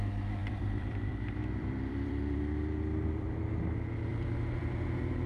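Suzuki GSX-R sport bike's engine running on the move, heard from on board. Its pitch rises slowly from about one and a half seconds in as the bike gathers speed.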